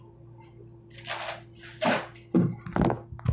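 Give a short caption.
A clear plastic bag of water being handled and closed by hand: plastic crinkling.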